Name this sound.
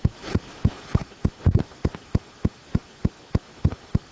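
computer clicks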